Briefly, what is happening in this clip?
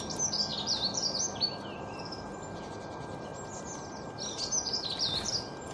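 Small songbirds singing.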